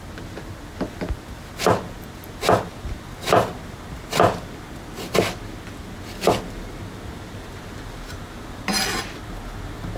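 Kitchen knife slicing peeled eggplant into thin strips on a plastic cutting board: six firm knocks of the blade through to the board, about one a second, with a few lighter taps before them. A brief rustle follows, then a faint steady hiss comes in near the end.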